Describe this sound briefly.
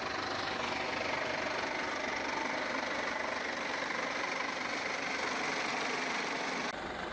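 Helicopter flying low close overhead.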